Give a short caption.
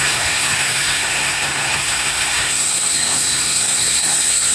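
Hornby OO gauge model GWR 6100 class 2-6-2 tank locomotive running with a short freight train.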